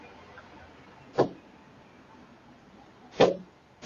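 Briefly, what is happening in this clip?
Knocking on a door close to the doorbell camera: one heavy knock.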